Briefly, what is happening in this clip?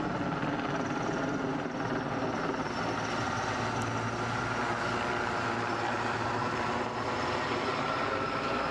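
Heavy firefighting helicopter flying overhead: the steady beat of its rotor blades over a turbine whine whose pitch slowly slides up and down. The sound changes abruptly a few times.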